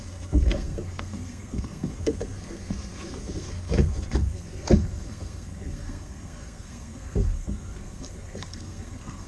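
Water sloshing against a fishing kayak's hull, with several sudden knocks or splashes, the loudest about four and a half seconds in.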